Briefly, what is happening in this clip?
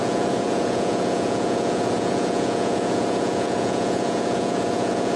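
Steady drone of a running machine: an even, unchanging hum with a hiss above it.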